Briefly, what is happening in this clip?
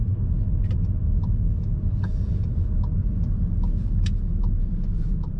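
Road and engine rumble inside a moving car's cabin.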